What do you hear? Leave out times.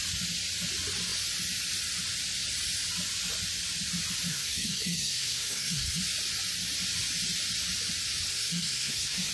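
Gravity-feed spray gun hissing steadily as clear coat is sprayed onto car body panels.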